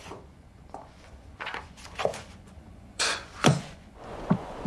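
Paper rustling as the pages of a paperback book are turned several times, then a sharp thump a little past halfway, the loudest sound, followed by a few light knocks.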